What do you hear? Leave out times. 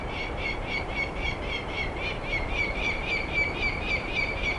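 Peregrine falcon calling.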